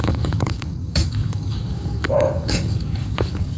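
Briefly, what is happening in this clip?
A hand hoe chopping into loose soil in irregular strikes, a few with a brief ringing note.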